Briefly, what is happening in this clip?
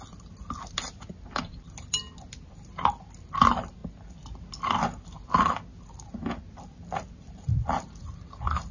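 Close-miked chewing and biting of soaked white chalk.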